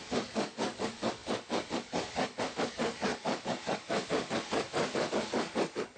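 Steam locomotive exhaust chuffing in a quick, even rhythm of about four beats a second, fading out near the end.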